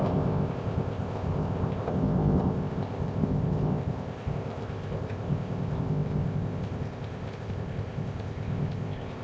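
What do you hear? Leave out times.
Steady rain falling during a thunderstorm.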